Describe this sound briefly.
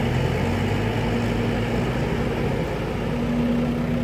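Caterpillar E120B hydraulic excavator's diesel engine running steadily.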